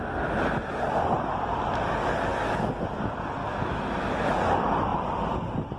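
Norfolk Southern freight train of tank cars rolling by below, a steady noise of wheels on rail that swells twice, mixed with wind noise on the microphone.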